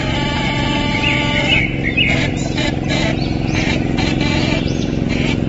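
A steady low mechanical hum with evenly spaced overtones runs throughout. Short bird chirps sound over it, a cluster about one to two seconds in and more near the end.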